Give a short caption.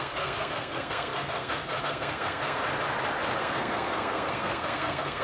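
Southern Railway 4501, a 2-8-2 Mikado steam locomotive, working toward the listener: a rapid, regular beat of exhaust that grows louder as it approaches.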